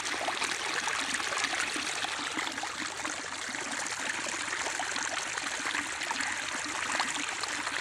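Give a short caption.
Water pouring in a strong flow over a muddy edge into a pool, a steady splashing rush.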